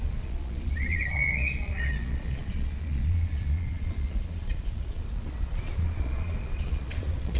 Beselich Niedertiefenbach, Grabenstr. - quiet summer evening
quet summer evening in small viallge. two kids are still on the street, nothing special happens.